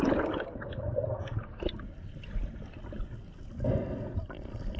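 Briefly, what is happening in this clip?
Water splashing and gurgling around a spearfisher's camera, which moves between the surface and underwater, with bubbles streaming past.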